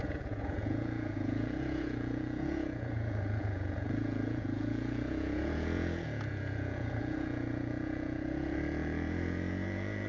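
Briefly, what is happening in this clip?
Yamaha TT-R 230's air-cooled single-cylinder four-stroke engine pulling the bike along a dirt trail. Its pitch rises and falls with the throttle, with three sharp drops in pitch spread through the ride.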